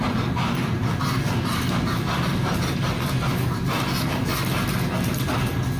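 A horse moving over sand arena footing, its hooves falling softly and unevenly, over a steady low hum.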